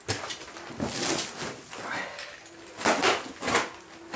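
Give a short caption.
Plastic-wrapped bale of wood shavings being handled and opened: the plastic wrapping crinkles and tears and loose shavings rustle in irregular bursts.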